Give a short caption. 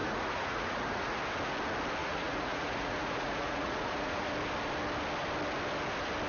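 Model jet in flight heard from an onboard camera: a loud, steady rush of air noise over the microphone with a faint steady whine from its power unit.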